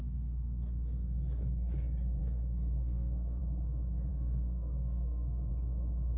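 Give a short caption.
Steady low background hum in a small room, with a few faint knocks of the phone being handled as it is turned and lowered toward the table.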